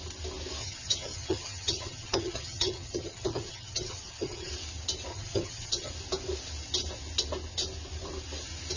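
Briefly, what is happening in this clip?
Diced sausage sizzling in oil in a stainless-steel wok while a metal spatula stirs it, knocking and scraping against the pan in frequent sharp clinks over a steady sizzle.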